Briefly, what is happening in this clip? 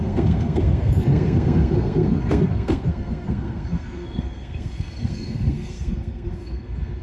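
Locomotive-hauled passenger coaches rolling past close by: a steady rumble of wheels with clicks over the rail joints and occasional faint wheel squeal.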